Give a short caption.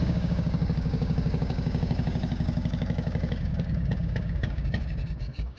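Harley-Davidson motorcycle's V-twin engine idling with its regular firing pulse, given a few short throttle blips along the way.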